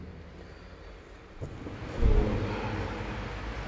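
A pause in the talk with low room noise, then a dull low thump on the microphone a little over halfway, followed by low rumbling handling noise.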